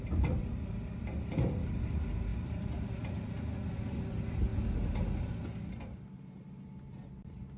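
Truck engine running, louder at first with several sharp knocks and clunks, then dropping to a steadier, quieter idle about six and a half seconds in.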